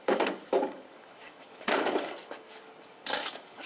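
A wooden log rammed down onto a wooden stereo speaker cabinet: three sharp knocks of wood on wood, the first two half a second apart and the third about a second later. A man's voice calls out near the end.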